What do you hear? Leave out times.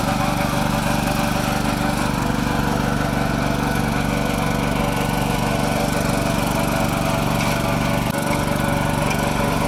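Riding lawn mower engine running steadily at a constant speed, with no change in pitch.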